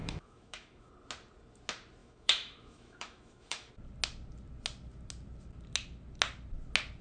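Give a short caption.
Toe and foot joints being cracked by hand: a long, irregular series of sharp pops and clicks, several dozen in all, over a low background hum that changes abruptly at several points.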